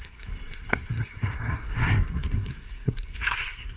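Sea kayak paddling: paddle strokes splashing and water moving against the hull, a couple of swells of splashing about a second and a half apart, over a low rumble of wind buffeting the action-camera microphone.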